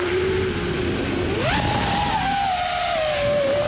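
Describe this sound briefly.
FPV quadcopter's brushless motors whining, the pitch sinking steadily as throttle comes off.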